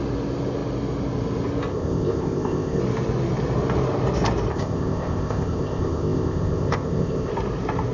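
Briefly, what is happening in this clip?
New Holland skid steer running, its Danuser hydraulic auger drive spinning a wire-rolling spindle that winds up old barbed wire, with a steady whine.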